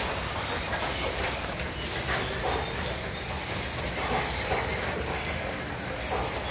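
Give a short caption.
Outdoor ambience: scattered bird calls and chirps over a steady background hiss, with irregular short taps throughout.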